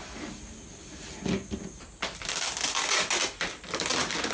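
Clear plastic wrapping crinkling and rustling in several bursts as it is pulled off a new MacBook Pro laptop, starting a little over two seconds in.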